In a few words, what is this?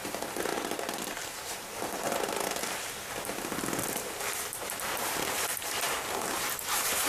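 leather jacket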